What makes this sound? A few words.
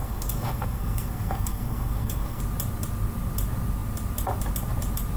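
computer clicks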